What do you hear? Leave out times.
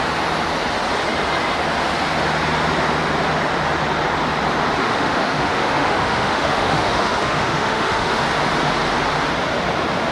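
Steady highway traffic noise, a constant wash of passing vehicles and tyres.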